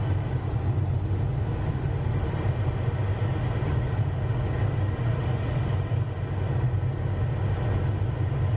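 Steady flight-deck noise of a Dassault Falcon 8X business jet on final approach: an even, deep rumble with a fainter hiss above it, heard from inside the cockpit.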